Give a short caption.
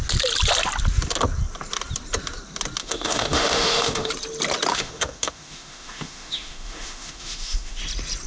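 Handling noise.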